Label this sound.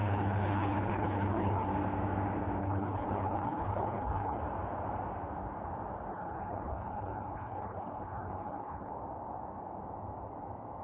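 car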